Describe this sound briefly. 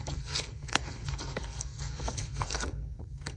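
Paper banknotes being handled: faint, irregular rustles, flicks and crinkles as a stack of bills is pulled from a clear plastic binder envelope and shuffled in the hands, over a low steady hum.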